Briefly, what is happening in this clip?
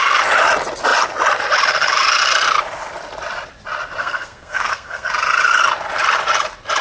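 Brushed 35-turn 540 electric motor, gears and tyres of a small 3D-printed RC car on rough asphalt, whining and rattling, swelling and fading several times as the car speeds up and slows.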